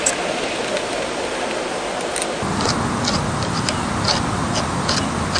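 Light metallic clicks and ticks of a hand tool working the crank bolt and spindle end of a bicycle's crank, a quick cluster at first, then sparser ticks from about halfway. A low steady hum joins about halfway.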